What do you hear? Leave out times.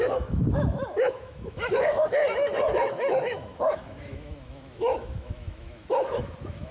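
Several free-roaming dogs barking and yelping in repeated bouts, with short lulls between. This is typical of a pack barking at a stranger it is following.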